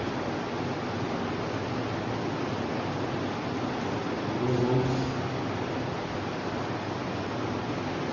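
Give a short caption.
Steady, even hiss of background recording noise.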